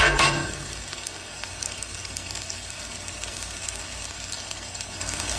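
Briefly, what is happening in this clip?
Steak and vegetables sizzling on a hot Blackstone flat-top griddle, a steady hiss.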